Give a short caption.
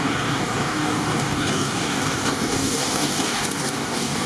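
An off-road 4x4's engine running steadily at low speed as the vehicle crawls along an overgrown forest track.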